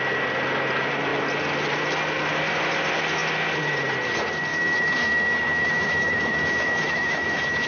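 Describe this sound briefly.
Vehicle engine and drivetrain running while driving, heard from inside the vehicle.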